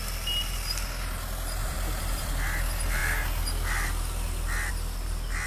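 Steady low rumble of slow-moving vehicles on a road, with a bird's five short harsh calls, about three-quarters of a second apart, in the second half.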